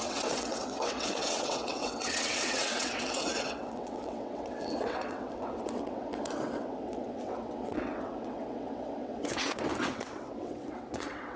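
Aluminium soda cans being handled and set onto refrigerator shelves, with rustling of the cardboard 12-pack box, then a few sharp clinks and knocks, the loudest cluster about nine and a half seconds in.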